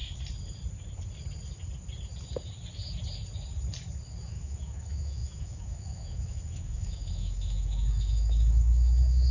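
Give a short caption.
Insects calling: a steady high-pitched trill.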